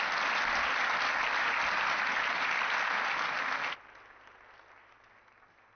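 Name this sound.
audience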